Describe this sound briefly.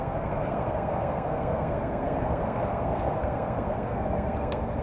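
Honda CBR300R's single-cylinder engine running steadily at idle and low speed, heard through a helmet camera.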